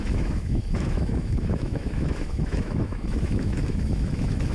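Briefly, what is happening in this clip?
Wind buffeting the camera's microphone as an Orbea Rallon enduro mountain bike rides fast over rough gravel singletrack: a steady rumble of wind and tyres with frequent knocks and rattles from the bike over bumps.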